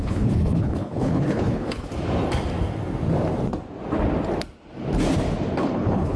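Stunt scooters rolling over skatepark ramps: a steady rolling noise broken by several sharp clacks of decks and wheels striking the ramp surface.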